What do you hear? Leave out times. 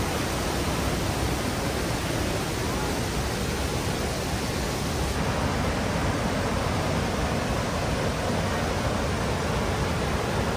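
The Rhine Falls, a large river waterfall, pouring over rocks: a loud, steady rush of falling and churning water.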